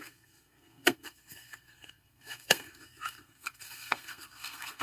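Product packaging handled and worked open by hand: three sharp clicks or taps, then rustling and scraping of the packaging.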